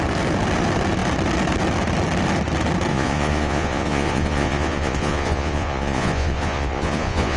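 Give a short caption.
Fireworks going off in a dense, unbroken barrage of blasts, so many and so close together that they merge into one continuous loud din.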